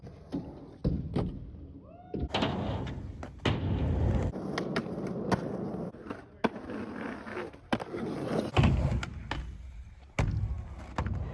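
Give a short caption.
Skateboards rolling over concrete with the hiss of the wheels, broken by many sharp pops and clacks as tails strike the ground and boards land, across several short clips.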